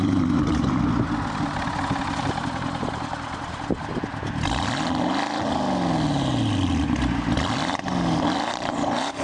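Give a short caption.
Porsche Cayenne Turbo S twin-turbo V8 revved again and again while standing, each blip rising and falling back, heard from behind at the exhaust.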